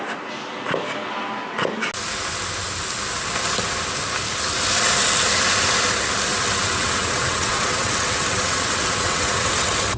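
A few knife chops through pickled radish on a cutting board, then about two seconds in, king oyster mushroom slices sizzling in a frying pan, a loud steady sizzle. Near the end it cuts suddenly to a quieter pot of boiling udon noodles with a low hum.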